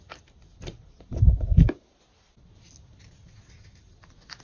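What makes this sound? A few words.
slime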